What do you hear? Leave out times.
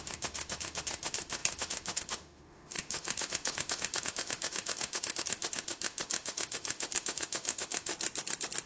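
Hand-squeezed stainless-steel flour sifter being worked over and over to sift flour.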